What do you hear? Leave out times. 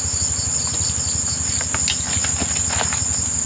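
Insects trilling steadily in a high, unbroken chorus, with a few faint clicks and knocks as wooden kitchen utensils are handled.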